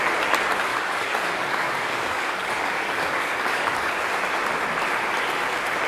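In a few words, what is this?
audience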